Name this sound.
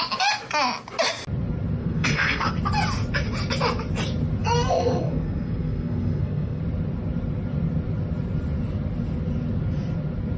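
baby laughter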